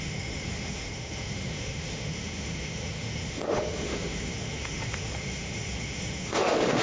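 12-shot aerial firework cake going off: a single sharp crack about three and a half seconds in as the first shot launches, then a loud rush of noise near the end as more shots fire.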